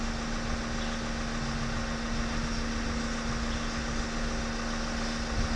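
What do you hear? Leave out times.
Windscreen crack-repair unit's pump running with a steady hum, drawing through its hose to clean out the crack before the resin is injected. A few light knocks over it.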